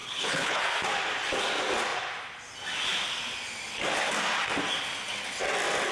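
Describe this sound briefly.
Radio-control monster truck driving on a concrete floor, its motor and big tyres swelling and fading in about four bursts as the throttle is worked, with a couple of sharp knocks as it bumps along.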